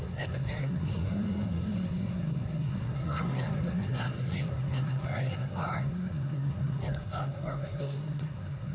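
A heavy motor vehicle's engine running close by, a loud, steady low rumble that swells about half a second in and holds, with a voice heard over it at times.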